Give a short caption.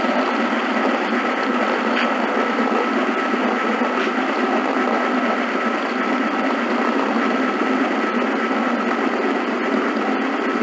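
HO scale model train running along the track: a steady whirring of the small motor and wheels on the rails.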